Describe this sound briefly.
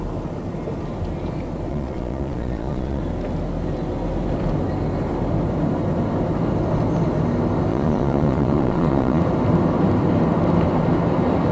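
Road and engine noise inside a moving car's cabin.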